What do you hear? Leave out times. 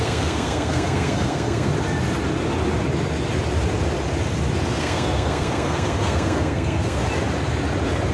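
Covered hopper cars of a freight train rolling past close by: steel wheels on the rails make a steady, loud rolling noise.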